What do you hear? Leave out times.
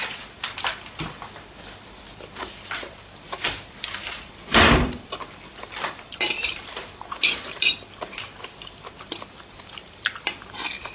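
A metal fork clinking and scraping on a china plate and a person chewing cooked mushrooms, in short scattered sounds.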